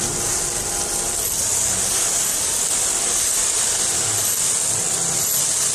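Tomato dosa batter sizzling on a hot tava as a ladle spreads it in circles, a steady hiss, with a couple of light ladle taps right at the start.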